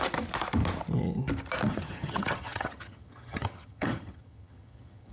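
Plastic packaging crinkling and rustling in quick clicks as a small bag is handled, with a sharp knock about four seconds in, then it goes fairly quiet.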